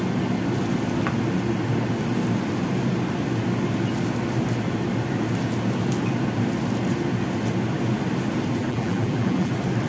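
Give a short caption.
Steady low machine hum.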